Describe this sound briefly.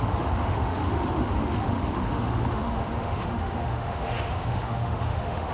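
Shallow creek running over a gravel bed: a steady rush of flowing water.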